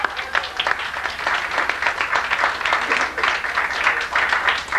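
A roomful of people applauding, many hands clapping unevenly, the clapping cutting off near the end.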